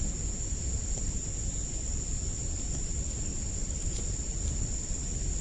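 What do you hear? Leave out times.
Steady, unbroken high-pitched insect chorus.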